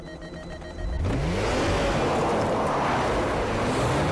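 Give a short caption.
Action-film sound mix: a steady car engine drone.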